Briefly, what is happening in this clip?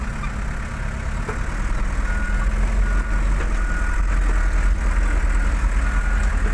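Heavy truck diesel engine running with a steady low rumble.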